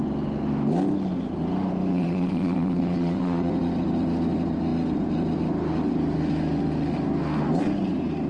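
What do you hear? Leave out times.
Subaru's turbocharged flat-four engine heard from inside the cabin, revs climbing and falling back again and again while held under about 4,500 rpm during break-in of a new engine. Several short breaks in the pitch come between the climbs.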